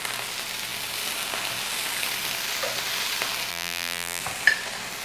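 Oil sizzling steadily in a skillet where pork chops have been browning, with a light clink about four and a half seconds in.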